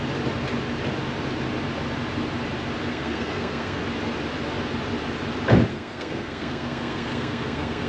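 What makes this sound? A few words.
car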